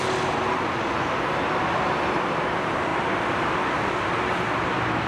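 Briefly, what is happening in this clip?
Four-engined jet airliner (Boeing 747) on the runway, its engines giving a steady rushing jet noise with a low hum that shifts in pitch.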